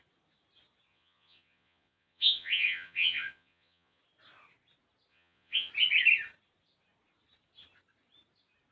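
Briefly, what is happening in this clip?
Red-whiskered bulbul singing.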